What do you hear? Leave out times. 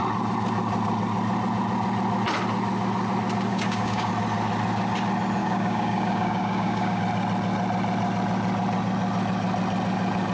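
Large vehicle engine idling steadily, with a few light knocks and clicks over it.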